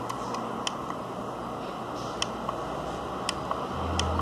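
Light, irregularly spaced clicks of the Arctic Dolphin ADT-210 vape mod's buttons being pressed to step through its temperature setting, over a steady hiss. A low hum comes in near the end.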